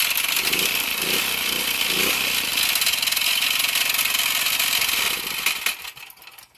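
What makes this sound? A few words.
small engine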